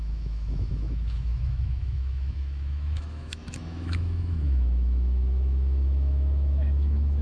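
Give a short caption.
Small car's engine and road noise heard from inside the cabin while driving at low speed.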